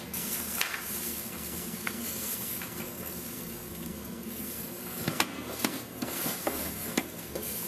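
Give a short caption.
Kimchi being hand-mixed and moved between metal mixing bowls.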